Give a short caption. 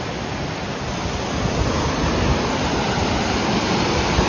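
Steady rush of falling water from Kiwai waterfall, an even hiss with no separate events.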